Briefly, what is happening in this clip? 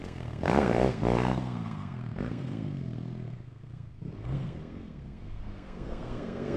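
Yamaha YZ450F's four-stroke single-cylinder motocross engine revving hard and backing off again and again, its pitch rising and falling as the bike is ridden on a dirt track.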